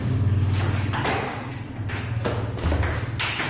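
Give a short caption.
Table tennis rally: the celluloid ball clicking sharply off bats and table in quick, irregular succession, over a low background hum.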